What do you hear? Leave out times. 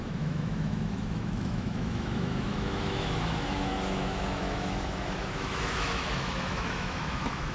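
Road traffic: motor vehicle engines running in a steady low rumble.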